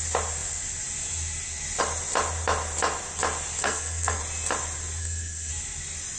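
Cleaver chopping shallots on a wooden chopping board: sharp knocks of the blade on the wood, two near the start, then after a pause a run of about nine at two to three a second.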